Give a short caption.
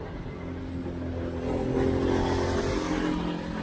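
A motor vehicle passes close by.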